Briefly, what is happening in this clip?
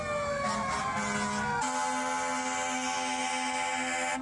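Several fire engine sirens wailing at once, their rising-and-falling tones overlapping throughout.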